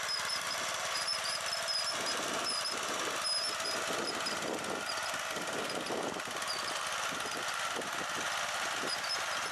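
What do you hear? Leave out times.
Snapper LT11 riding lawn tractor's small engine running steadily as it pushes a front plow blade through snow on pavement.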